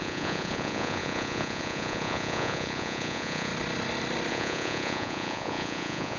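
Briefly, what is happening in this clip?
Off-road motorcycle engine running while riding a rough gravel track, its revs rising and falling with the throttle, with a brief louder rev late on.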